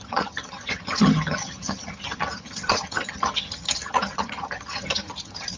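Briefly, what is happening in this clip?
Beaten egg frying in hot oil in an electric skillet, sizzling and crackling steadily with many small pops.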